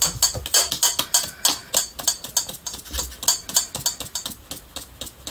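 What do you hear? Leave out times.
Stainless steel mesh sieve being shaken and tapped over a metal mixing bowl to sift flour.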